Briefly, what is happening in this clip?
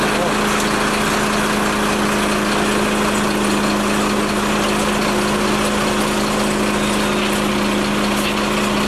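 Fire truck diesel engine running steadily, a constant low hum.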